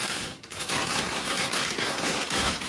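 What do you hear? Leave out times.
Torn pieces of corrugated cardboard being pushed and crammed into a brown paper carrier bag.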